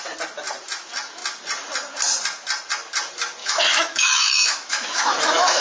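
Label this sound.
percussion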